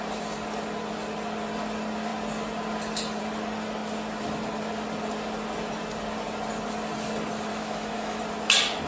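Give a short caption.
Steady mechanical hum of a running commercial boiler plant.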